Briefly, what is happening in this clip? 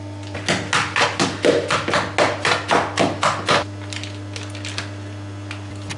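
Knife chopping vegetables on a plastic chopping mat.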